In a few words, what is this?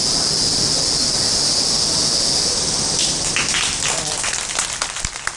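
applause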